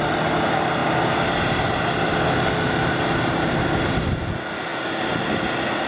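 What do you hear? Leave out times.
Land Rover Defender's engine revving hard and held at a steady high note as it drives off a sand recovery board and pulls out through soft sand after being stuck.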